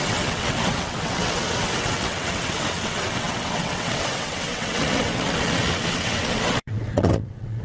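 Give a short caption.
A few coin clicks at a coin-op car wash pay station.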